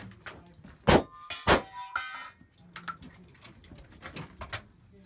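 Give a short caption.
Gunshots from a cowboy-action stage.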